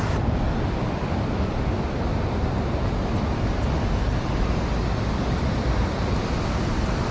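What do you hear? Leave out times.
Steady rush of river water pouring over a weir and through fast shallows.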